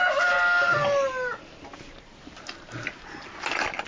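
A rooster crowing: the last part of a crow held on a steady pitch and then falling away, over about one and a half seconds in. A few faint clicks follow.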